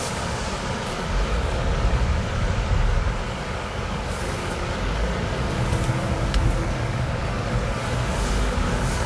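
Steady low rumble of road and engine noise inside the cabin of a 2023 Jeep Grand Cherokee with a 2-litre engine, cruising on the highway.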